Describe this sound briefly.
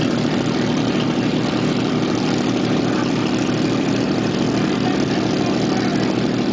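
Inboard engine of a classic wooden runabout idling steadily at the dock, a low, even running sound.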